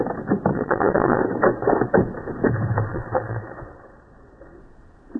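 A dog's claws scratching and scraping on tree bark as it scrambles up the trunk: a rapid, uneven run of clicks and scrapes that dies away about three and a half seconds in.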